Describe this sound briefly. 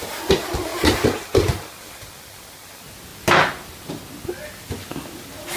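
A toddler's quick, irregular footsteps and knocks around a wooden play table, pausing briefly.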